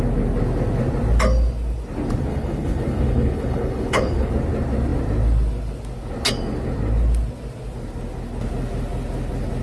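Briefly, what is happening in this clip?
Fishing boat's engine running steadily at idle.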